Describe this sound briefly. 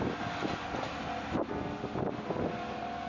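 Kanto Railway KiHa 2400-series diesel railcar pulling away, its diesel engine running under power.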